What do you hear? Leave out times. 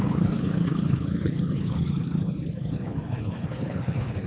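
A motor vehicle engine running nearby: a steady low rumble that slowly fades.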